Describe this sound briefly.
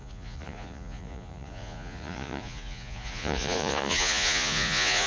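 ARRMA Kraton 1/8-scale electric RC truck running hard on dirt.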